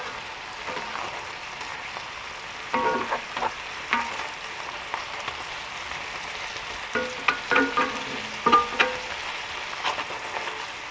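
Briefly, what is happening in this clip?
Sliced red onions sizzling as they caramelize in a cast-iron skillet, a steady frying hiss.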